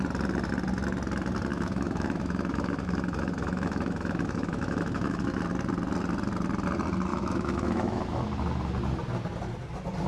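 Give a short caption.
Porsche 928 V8 engine running at low revs as the car is moved slowly.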